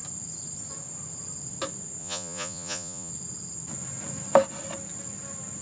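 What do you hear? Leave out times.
Irregular knife knocks on a wooden cutting board over a steady high insect drone.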